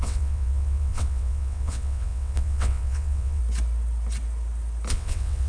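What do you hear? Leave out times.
Cooking at the stove: a utensil stirring and scraping in a pan, with scattered sharp clicks, over a loud low hum that steps up and down in level several times.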